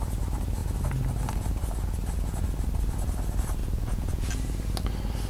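Ballpoint pen writing on notebook paper: faint, continuous scratching made of many short strokes and small taps as words are written.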